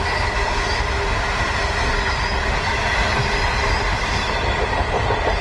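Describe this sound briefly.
The Ghan passenger train rolling over a railway bridge: a steady heavy rumble of wheels on rails, with a high ringing tone from the wheels.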